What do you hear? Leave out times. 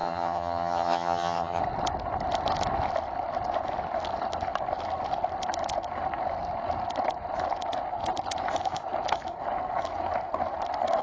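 Mountain bike riding over a rough dirt trail, heard from a camera mounted on the bike: a steady rush of tyre and wind noise with frequent small rattles and knocks from bumps.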